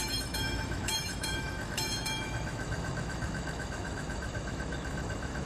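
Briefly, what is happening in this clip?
Level-crossing warning bell (AŽD 71 crossing with a classic mechanical bell) ringing in a steady rhythm while a ČD class 814 RegioNova diesel railcar runs over the crossing.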